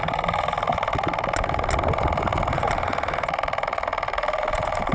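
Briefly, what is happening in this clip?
Steady motor drone with a fast, even pulsing, heard underwater, as from a boat's engine running nearby.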